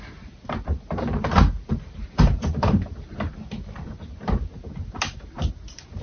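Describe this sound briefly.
A 50-amp breaker being clipped into a home electrical panel, with the wiring being handled: a series of scattered plastic-and-metal clicks and knocks.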